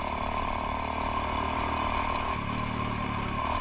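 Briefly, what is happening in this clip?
Motorcycle engine running steadily.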